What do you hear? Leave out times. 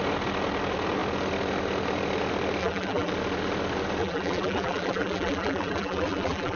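Helicopter engine and rotor noise heard from inside the cabin: a steady drone with a thin high whine running through it.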